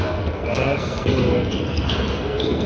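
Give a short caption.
Badminton rackets striking shuttlecocks, sharp cracks at irregular intervals from several courts, over steady background chatter of players echoing in a large sports hall.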